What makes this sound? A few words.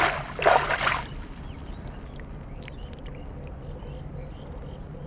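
water splashing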